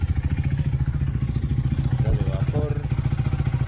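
KTM 390 Adventure's single-cylinder four-stroke engine idling steadily with a fast, even exhaust beat. The engine is warming up after a cold start.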